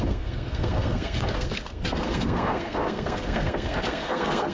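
Mountain bike riding fast down a dry dirt trail: wind buffets the action-camera microphone with a heavy rumble while tyres crunch over the ground and the bike clatters and rattles over bumps.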